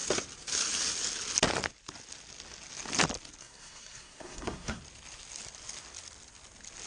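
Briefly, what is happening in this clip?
Plastic bin bags, bubble wrap and wrapping paper rustling and crinkling as hands rummage through a wheelie bin, in irregular bursts with scattered sharp clicks and knocks.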